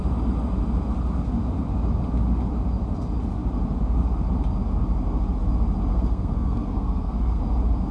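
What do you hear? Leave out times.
Running sound inside a JR East 209 series (1000 subseries) electric train's motor car: a steady rumble of wheels on rail and the running gear.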